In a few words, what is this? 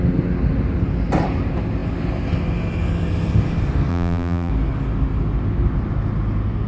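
vehicle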